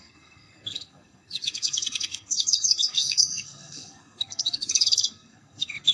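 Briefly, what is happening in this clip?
Canary singing in repeated short bursts of fast, high twittering and trills, the rapid 'ngeriwik' chatter, with brief pauses between phrases.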